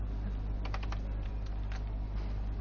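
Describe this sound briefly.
Computer keyboard keys pressed in short, scattered taps, a handful of separate keystrokes, over a steady low hum.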